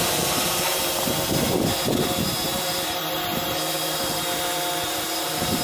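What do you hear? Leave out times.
Bayangtoys X21 brushless quadcopter hovering, its motors and propellers giving a steady multi-tone hum, with wind gusting over the microphone.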